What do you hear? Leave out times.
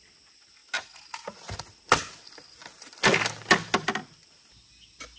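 Wood being chopped and knocked: irregular sharp strikes, some in quick clusters, with crickets chirring steadily.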